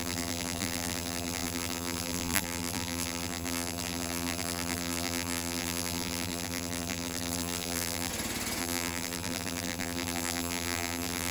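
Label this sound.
tractor engine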